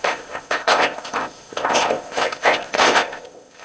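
Knocks and scrapes as a portable gas grill on a steel slide-out tray is pushed along its drawer slides into a compartment cut in a school bus's side. About seven sharp strikes come over roughly three seconds, then stop.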